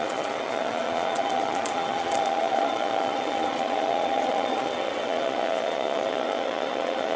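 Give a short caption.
O gauge model freight train running along the track: a steady rolling rumble of the cars' wheels on the rails with a steady whine from the locomotive motor.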